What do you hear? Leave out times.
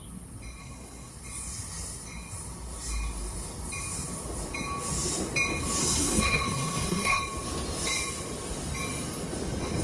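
New Jersey Transit push-pull train passing at the platform, wheels rumbling and squealing on the rails.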